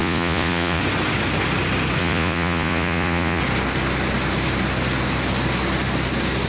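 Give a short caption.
Engine-driven crop thresher running steadily while dry cut crop is fed into it: a continuous mechanical hum with a steady hiss of straw and grain passing through.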